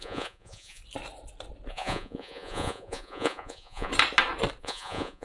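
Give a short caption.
Close-miked crunching and chewing of dyed crushed ice: repeated bites into packed clumps of coarse ice, breaking into crisp, crackling crunches.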